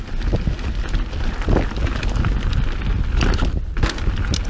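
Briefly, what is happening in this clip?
Mountain bike rolling fast down a dirt trail, heard from a camera on the rider: a steady rumble of wind on the microphone and tyres on dirt, with frequent sharp clicks and rattles from the bike over the bumps.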